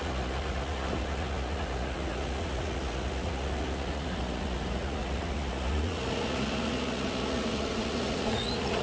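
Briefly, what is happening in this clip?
Heavy diesel engines of earthmoving machinery, a Komatsu bulldozer working alongside dump trucks, running under load with a deep steady drone.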